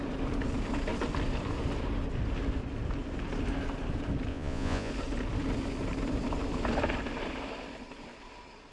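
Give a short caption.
Mountain bike descending a dry dirt trail: steady wind buffeting on the microphone over tyre roar and drivetrain and suspension rattle, with a few sharp knocks from the bike.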